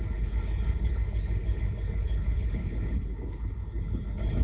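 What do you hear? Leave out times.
Union Pacific hopper car train rolling past: a steady rumble of freight car wheels on the rails.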